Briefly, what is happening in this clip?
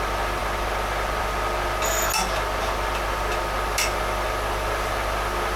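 DEC RX02 8-inch floppy disk drive clunking about a dozen times at uneven intervals, some clunks in quick pairs, while it reads the boot disk and the PDP-11/34A boots RT-11. A steady machine hum runs underneath.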